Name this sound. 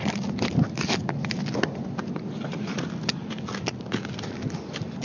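donkey chewing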